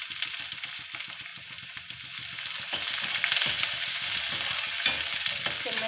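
Chopped onions and cumin sizzling in hot oil in a stainless steel kadai, the sizzle getting louder about halfway through as a slotted steel spatula starts stirring them, with small clicks of the spatula against the pan.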